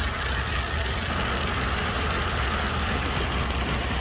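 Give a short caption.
Single-engine propeller airplane's engine and propeller droning steadily in cruise, heard from inside the cockpit.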